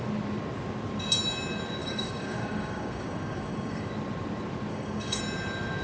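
A bell tolling, struck twice about four seconds apart, each stroke ringing on with several high, slowly fading tones over a steady city hum.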